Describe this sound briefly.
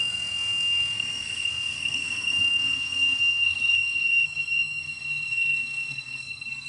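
Double-stack container train on well cars rolling past close by.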